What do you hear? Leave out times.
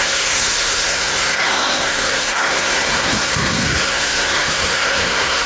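Steam tank locomotive No. 4 Loch, a 3 ft gauge Beyer Peacock 2-4-0T, heard first from its cab as a loud, steady rush of running noise and steam.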